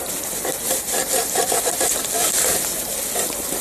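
Soft rustling and light scraping of hands handling wet water weed and grass close to the microphone.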